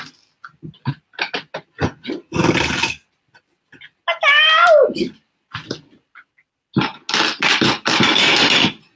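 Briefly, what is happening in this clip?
Loose plastic LEGO bricks clicking and clattering as hands rummage through a pile of pieces on a wooden table, with longer rattling bursts of sifting.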